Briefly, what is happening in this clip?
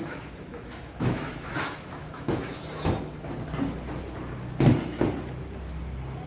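Boxing gloves landing on gloves and headgear during sparring: irregular thuds and slaps, about ten in all, some in quick pairs, over a steady low hum.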